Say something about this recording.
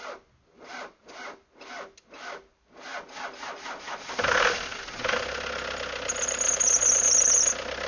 Cold start of old diesel car
Cold Startup of an old Ford Transit Diesel Van. The engine turns over very reluctantly and gives out it's telltale belt-screeching sound after startup before it drives off.
Recorded in PCM Stereo with a Zoom H1n field recorder.
motor, screeching, car, cold, van, dead, vroom, rattle, automobile, ford, belt, vehicle, diesel, battery, drive, engine, start, old, driving